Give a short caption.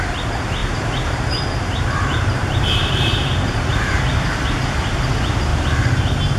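Low rumble of a WDP4 (EMD GT46PAC) diesel locomotive's two-stroke engine as it approaches slowly, growing gradually louder. Birds chirp over it.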